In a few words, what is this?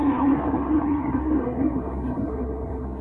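gong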